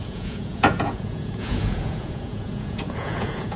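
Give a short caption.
Scattered sharp clicks and knocks of hand work on a fuel line: a greased quick-connect fitting is worked into nylon fuel line held in a flare-line tool.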